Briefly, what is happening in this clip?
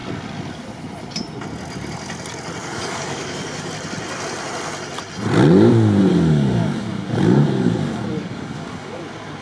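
Engine of a vintage off-road 4x4 running on a sandy course.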